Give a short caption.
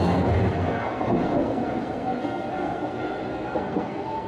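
Level-crossing bell dinging in steady quick repeats while a tram rolls through the crossing.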